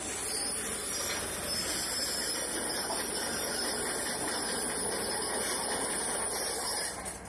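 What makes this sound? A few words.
excavator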